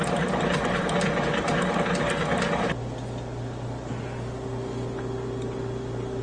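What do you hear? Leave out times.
Metal lathe running with a steady whirring gear drive while a carbide cutoff tool parts off the shaft.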